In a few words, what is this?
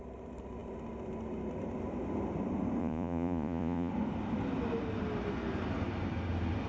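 electric train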